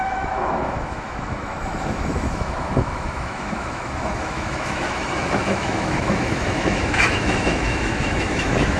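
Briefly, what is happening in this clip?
Low-floor tram climbing out of a tunnel ramp and passing close by, its motors and wheels running on the rails.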